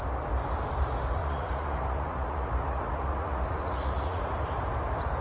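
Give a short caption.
Forest ambience: a steady low rumble and hiss, with a few faint, short bird chirps scattered over it.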